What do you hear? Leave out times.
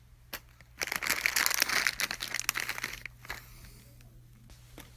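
Snack packaging crinkling loudly in three long bursts.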